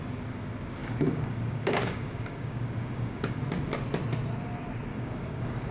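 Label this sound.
plastic balls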